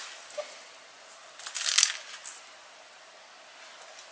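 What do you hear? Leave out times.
Small cut metal pieces clinking against each other and against a wooden workbench as gloved hands pick them up and set them down.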